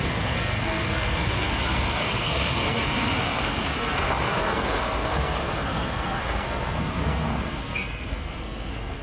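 Heavy dump truck diesel engines running close by: a steady low rumble under a broad hiss, easing off slightly near the end.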